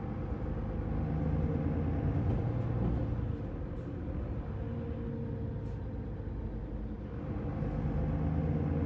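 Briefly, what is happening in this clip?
Mercedes-Benz Citaro O530 bus's OM906LA turbo-diesel straight-six engine and automatic gearbox running, heard from inside the passenger saloon.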